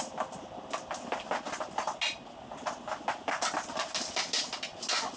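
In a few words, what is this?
footsteps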